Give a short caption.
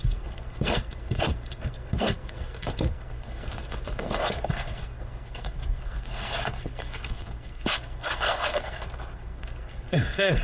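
Plastic shrink-wrap being torn and crinkled off a sealed trading-card box.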